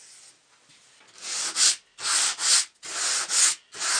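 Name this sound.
sanding block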